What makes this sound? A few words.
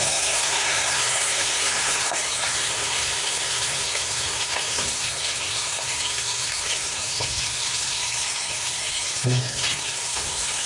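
frying meat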